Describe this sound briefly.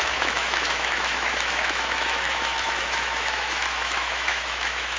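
Crowd applauding: many hands clapping steadily and densely.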